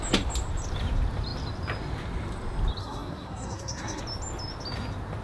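Small birds chirping and trilling in short high phrases over a steady outdoor background noise, with a couple of faint clicks.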